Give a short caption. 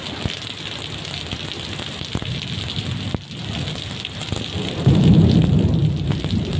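Heavy rain pouring onto pavement and parked vehicles, a steady loud hiss.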